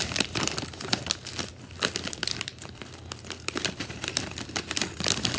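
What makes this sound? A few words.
snack bag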